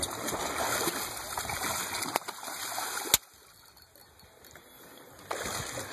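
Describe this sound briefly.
Water splashing and sloshing at the side of a boat as a fish is scooped up in a landing net.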